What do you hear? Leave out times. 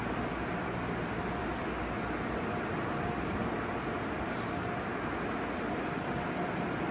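Conveyor car wash tunnel running: spinning cloth wrap and top brushes, water spray and drive motors together make a steady, dense wash of noise. A faint steady whine runs underneath, and a few brief hissing swishes come and go.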